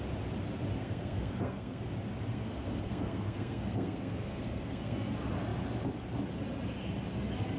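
Pillar escalator running: a steady mechanical rumble from the moving steps and drive, with a few faint clicks.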